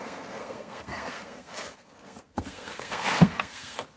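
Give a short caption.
Cardboard box and packing material rubbing and scraping as an Ultimaker 3 3D printer is worked loose inside its shipping box.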